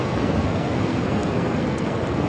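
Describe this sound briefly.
Steady rush of wind and surf on an open beach, an even noise that holds level throughout.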